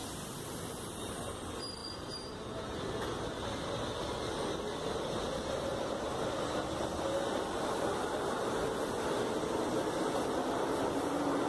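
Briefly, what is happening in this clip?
São Paulo Metro Line 1 train running on the rails: a steady rumble of steel wheels on track that slowly grows louder.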